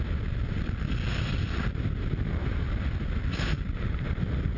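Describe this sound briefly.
Wind buffeting a skydiver's helmet-mounted camera microphone in flight: a loud, steady rush of air.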